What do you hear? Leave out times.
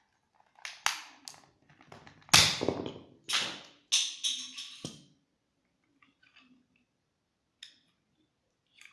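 Cheap plastic Rubik's cube being twisted and pried apart.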